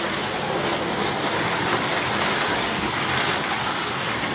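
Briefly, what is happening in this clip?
Several 1/43-scale Artin slot cars racing laps on a four-lane track: a steady whir of their small electric motors running along the slotted track.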